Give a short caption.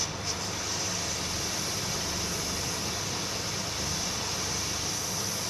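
Steady rushing hiss of a hot-air rework station's blower.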